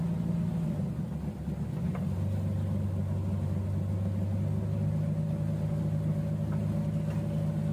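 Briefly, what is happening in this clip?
Engines of two wooden river boats, a motor jukung and the boat pressed against its stern, running together at close quarters. The engine note holds steady but steps up and down in pitch several times.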